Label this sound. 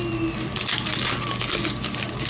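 foil wrapper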